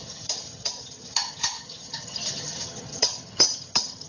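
Ghee spooned into hot oil in a pan: a high sizzle with a dozen or so sharp clicks and pops from the spoon and the spitting fat.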